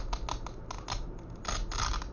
Sound effects > Objects / House appliances
CLOTHRip-Blue Snowball Microphone, CU Baseball Mitt, Velcro, Slow Nicholas Judy TDC
A slow baseball mitt velcro rip.
foley, velcro